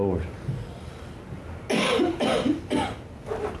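A man coughing three times in quick succession, about half a second apart.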